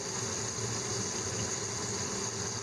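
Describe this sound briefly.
Butterflied horse mackerel deep-frying in a pan of hot oil: a steady sizzle and bubbling.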